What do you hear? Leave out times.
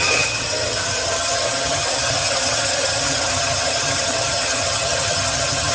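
Electric variable-speed drill running steadily, its 1/4-inch spear-point glass bit grinding into 6 mm glass under a pool of water.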